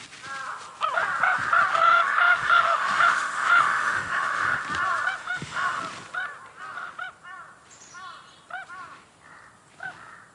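A flock of crows cawing, many calls overlapping through the first half, then thinning to scattered single caws.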